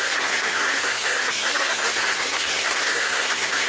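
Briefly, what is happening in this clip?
Steady rushing hiss of wind and road noise from a vehicle driving at speed.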